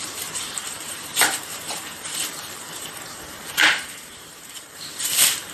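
Kitchen knife cutting an apple into cubes on a cutting board: two sharp knocks of the blade striking the board, about one and a half seconds in and again near four seconds, the second one the loudest, then a softer, longer cut a little after five seconds.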